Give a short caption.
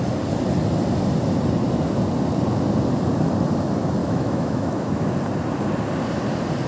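Sea surf breaking and washing up a sandy beach.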